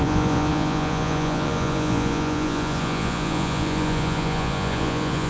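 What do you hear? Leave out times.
Pontoon-mounted hydraulic grab excavator's engine and hydraulic pump running steadily under working load as the clamshell grab swings and dumps.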